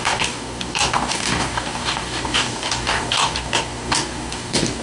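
Light, irregular clicks and taps, about a dozen, from hands working on a laptop's internal boards and plastic and metal parts during disassembly.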